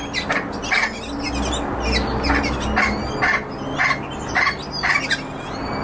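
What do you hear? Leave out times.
Caged bird calling: a few loud squawks that drop in pitch, with many short, quick chirps between them.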